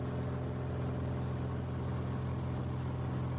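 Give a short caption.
Cessna 180's six-cylinder Continental O-470 engine and propeller running steadily in flight after take-off, heard from inside the cockpit as a loud, even drone.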